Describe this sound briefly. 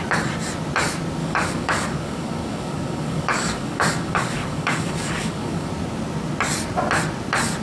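Chalk tapping and scratching on a blackboard as an equation is written out: short, irregular strokes in three clusters with brief pauses between them.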